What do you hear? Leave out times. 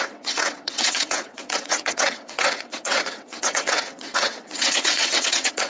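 Dry rodent food mix of pellets, seeds and dried flowers being scooped and poured into clear plastic tubs: a dense patter of small pieces clattering onto plastic and onto the food, with crinkling plastic bags as food is poured from them.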